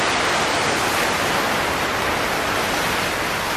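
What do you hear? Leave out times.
Sea waves washing against shoreline rocks.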